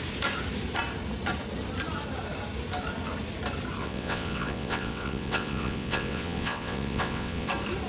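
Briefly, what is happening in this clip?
Steel spatula blades clacking on a hot iron tawa as taka tak is chopped and stirred, over a steady loud sizzle of frying.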